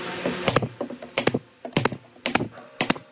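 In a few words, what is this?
nail gun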